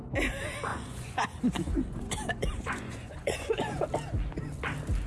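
Short, broken bursts of a person's voice that are not words, sounding like coughs.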